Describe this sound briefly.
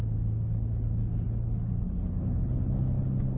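BMW F90 M5's twin-turbo V8 through a Capristo valved exhaust with the valves open, cruising at steady throttle with a low, steady drone and road rumble.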